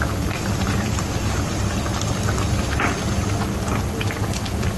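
Thick, grainy milk with sugar reducing in a wok, bubbling and sputtering with scattered short pops, one louder about three seconds in. A steady low hum runs underneath.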